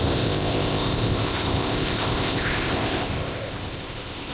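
Chicken seekh kebabs sizzling in a little oil in a nonstick grill pan over medium-low gas heat, frying on their first side. A steady hiss that dips slightly about four seconds in.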